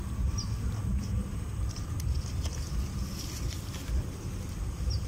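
Steady low rumble of wind on the microphone, with faint scattered clicks and rustles and two short high chirps, about half a second in and near the end.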